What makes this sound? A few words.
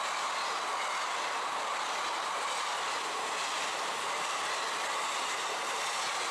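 diesel locomotive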